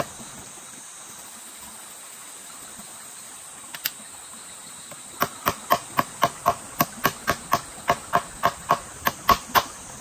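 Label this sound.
chopping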